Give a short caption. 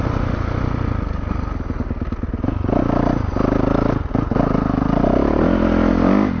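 2022 Yamaha YZ450F's single-cylinder four-stroke engine, revving up and easing off again and again as the bike is ridden over a rough dirt trail. Frequent knocks and rattles come from the bike over the bumps.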